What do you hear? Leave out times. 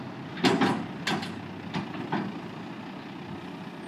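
1991 International 4900T dump truck's diesel engine idling steadily while the dump box is lowered.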